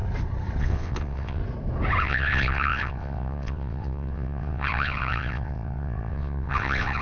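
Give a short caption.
Boat engine running steadily with a low, even hum.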